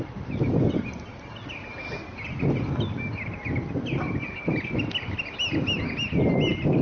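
A flock of shorebirds on a tidal mudflat calling: many short, high piping notes in quick runs, busier in the second half. Gusts of wind rumble on the microphone and are loudest near the end.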